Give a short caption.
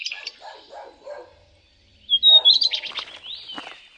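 Songbird singing.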